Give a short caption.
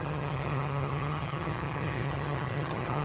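Airbus A320-232's IAE V2500 turbofans running at idle thrust as the airliner taxis, heard across the airfield as a steady low rumble with a faint whine.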